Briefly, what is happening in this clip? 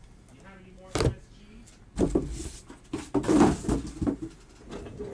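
Cardboard blaster boxes of trading cards being handled, shuffled and set down on a table.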